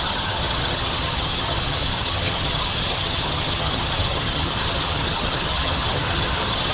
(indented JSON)
{
  "title": "Lokvica, Miren, Slovenia - Buzz from power line",
  "date": "2020-12-19 16:34:00",
  "description": "Buzz from power line in a foggy afternoon. Recorded with Sennheiser ME66.",
  "latitude": "45.88",
  "longitude": "13.60",
  "altitude": "230",
  "timezone": "Europe/Ljubljana"
}